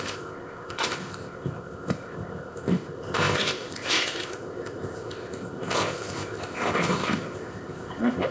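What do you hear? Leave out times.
Freezer frost and ice cracking and clicking in irregular sharp snaps as fingers break it and peel it off the ribbed plastic floor of a freezer compartment, over a steady hum.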